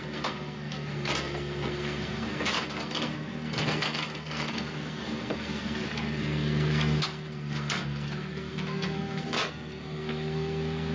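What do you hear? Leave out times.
Volvo compact excavator's diesel engine running steadily under hydraulic load while the steel bucket digs, with frequent short knocks and scrapes as it bites into soil and stones.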